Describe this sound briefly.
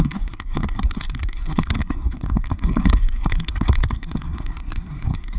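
Mountain bike running fast down a dirt singletrack: tyres rolling over the ground, with the bike rattling and knocking over bumps and roots throughout.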